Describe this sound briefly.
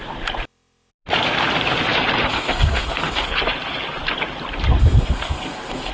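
Outdoor ambience through a trail camera's microphone.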